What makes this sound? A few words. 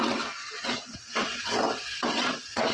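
spatula stirring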